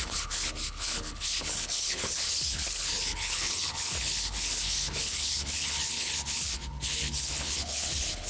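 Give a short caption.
Fishing pole rubbing and scraping against a slipped-down clip-on microphone as the pole is shipped back with a fish on: loud, rough rubbing in quick irregular strokes.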